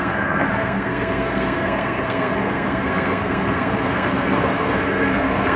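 Steady mechanical hum of a running motor-driven machine, holding a constant pitch, with a couple of faint clicks.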